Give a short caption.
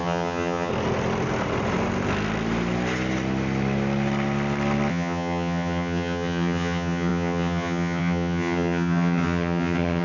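Britten-Norman BN-2 Islander's twin engines and propellers running at taxi power, heard from inside the cockpit.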